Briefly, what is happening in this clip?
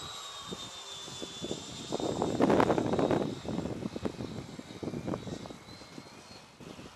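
90 mm electric ducted-fan RC jet (Stinger) flying, heard as a thin, fairly steady whine whose pitch drifts with throttle.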